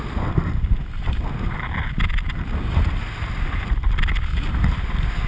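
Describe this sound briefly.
Airflow buffeting an action camera's microphone in flight under a paraglider, a rough rushing that surges and eases as the wing swings through steep manoeuvres.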